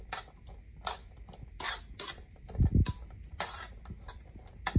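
Metal spoon scraping and clinking against a frying pan while stirring sliced Chinese sausage, in short irregular strokes about one or two a second. A few dull low thumps come with them, one near the start, one around three seconds in and one near the end.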